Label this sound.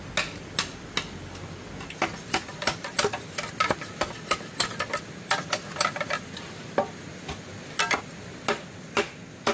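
knocking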